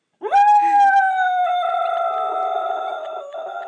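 Dog howling: one long held note that starts about half a second in, swoops up quickly, then holds steady and steps slightly lower near the end. The howl is set off by a voice talking to the dog over a phone.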